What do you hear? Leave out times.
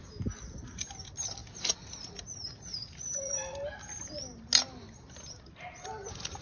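Metal tongs clicking against a large steel pan as baked lamb is pulled apart, a few sharp clicks.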